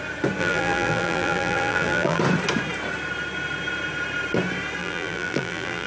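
Electric winch motor whining steadily under heavy load as it drags a Suzuki Samurai buggy up a slope; the pitch sags slightly and recovers. The Samurai is still in gear, which is part of why the pull is so hard. A few sharp knocks cut across the whine, the loudest about two and a half seconds in.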